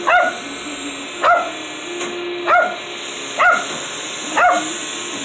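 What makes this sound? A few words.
dog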